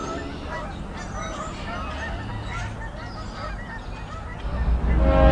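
Chirping, honking bird calls over a low rumble. About four and a half seconds in, a louder, steady sound of several held tones starts.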